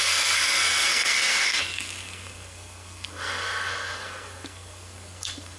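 A long draw on a sub-ohm vape, a 0.3-ohm coil fired at 70 watts, makes a loud steady hiss of air and vapour for about two seconds. A softer breathy hiss follows near the middle as the vapour is exhaled, and there is a faint click near the end.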